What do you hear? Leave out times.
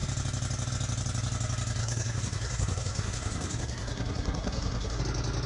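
Polaris Scrambler 850 ATV's 850 cc parallel-twin engine idling steadily, just after being started.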